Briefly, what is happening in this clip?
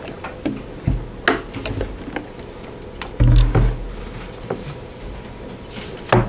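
A few scattered sharp clicks and knocks over quiet room noise.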